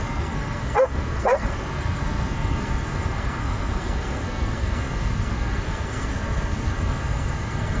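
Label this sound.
dog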